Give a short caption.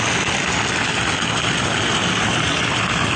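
Steady trickle of running water feeding the pond.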